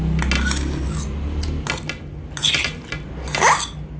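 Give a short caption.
A metal fork clinking and scraping against an aluminium pan as noodles are lifted and twirled, with chewing and slurping of the noodles, over a steady low hum.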